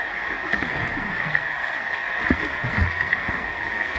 Ústí nad Labem, Česká republika - Pod vodou Milady
Hydrofon ze břehu zatopeného hnědouhelného lomu Chabařovice, dnes jezero Milada
Ústí nad Labem-město, Czech Republic, 10 August 2016